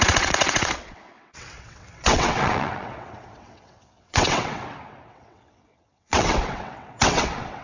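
A burst of rapid automatic gunfire lasting about a second, then six single rifle shots, each with an echo that fades away; the shots come closer together near the end.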